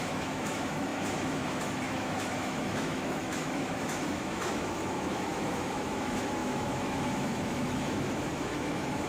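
A 5-foot spindleless rotary veneer peeling lathe, driven by twin 7.5 kW motors, running while it peels a rubberwood log: a loud, steady mechanical clatter. A regular knock comes about twice a second through the first half.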